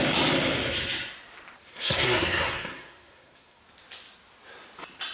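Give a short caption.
A freshly rebuilt Vespa GS 150 single-cylinder two-stroke engine on a test stand is being kick-started.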